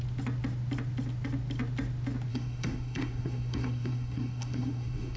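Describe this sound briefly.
Small clicks, taps and rubbing from hand assembly of a robot dog kit: a hex screwdriver working screws into the plastic body and the plastic frame parts being handled.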